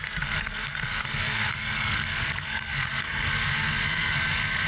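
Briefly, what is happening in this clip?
125cc two-stroke racing kart engine at speed, its revs climbing steadily along a long straight.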